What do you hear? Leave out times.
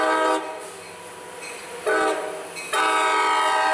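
Long Island Rail Road train horn sounding the grade-crossing signal as the train approaches: long, long, short, long, with the last blast held the longest.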